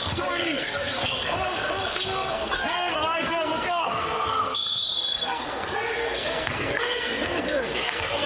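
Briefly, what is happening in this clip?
Basketball game on a hardwood gym court: sneakers squeaking in many short chirps and the ball bouncing, with players' voices mixed in.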